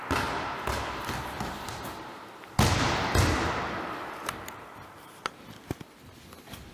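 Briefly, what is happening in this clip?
Volleyball being served overhand with one hand: about five sharp smacks of hand and ball, each ringing out in the long echo of a large gymnasium hall.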